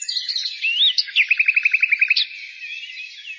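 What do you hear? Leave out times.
Several songbirds singing together: a continuous chorus of chirps and twitters.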